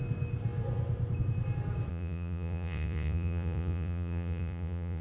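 Low, steady rumble of a vehicle engine on the street, easing off toward the end. Sharp camera shutter clicks come just after the start and again in a quick cluster about two and a half seconds in.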